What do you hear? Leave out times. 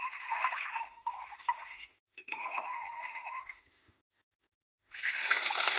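A metal spoon stirring a thin, watery kadhi mixture in a bowl: liquid sloshing, with light clinks of the spoon against the bowl. The sound comes in several spells with short breaks.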